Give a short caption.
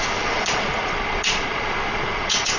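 Small metal clicks of a Staccato P 2011-style pistol's slide and frame parts being handled and fitted together during reassembly: a few scattered clicks.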